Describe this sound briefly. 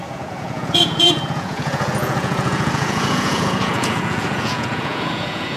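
Street traffic with vehicle horns tooting in short beeps.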